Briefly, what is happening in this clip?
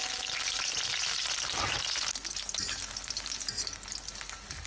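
Crinkle-cut french fries sizzling in hot oil in a steel wok.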